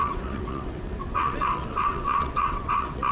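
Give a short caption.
A frog calling.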